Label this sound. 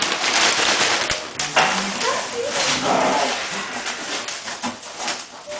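hay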